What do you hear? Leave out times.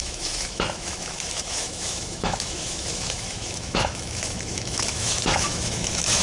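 Rose leaves being plucked off the lower stems by gloved hands.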